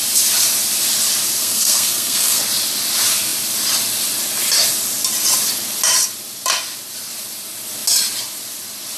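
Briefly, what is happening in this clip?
Paneer cubes, capsicum and chilli masala frying and sizzling in a metal kadhai while a metal slotted spatula stirs them, scraping the pan again and again.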